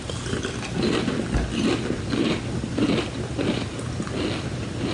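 Two people chewing crisp potato chips: faint, short crunches about twice a second.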